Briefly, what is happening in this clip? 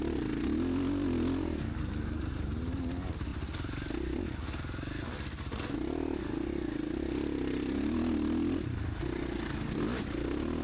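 KTM SX-F Factory Edition's four-stroke single-cylinder engine being ridden hard, its pitch rising and falling over and over as the throttle is opened and closed.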